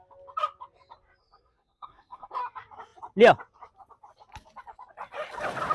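Chickens clucking in a coop, a run of short calls, with one short loud call about three and a half seconds in. A scuffling, rustling noise rises near the end.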